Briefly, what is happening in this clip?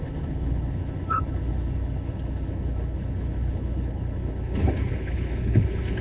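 Truck engine rumbling low and steady, heard from inside the cab while the truck slows and stands in traffic.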